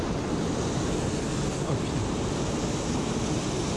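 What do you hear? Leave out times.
Small waterfall in a mountain stream, white water rushing and churning steadily into the pool below, close by.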